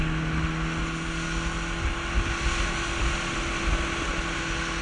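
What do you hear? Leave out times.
Small motorboat's engine running steadily under way, a constant hum with slight changes in pitch, with wind buffeting the microphone.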